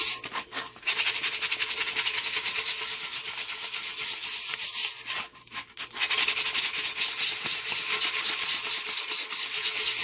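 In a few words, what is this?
sandpaper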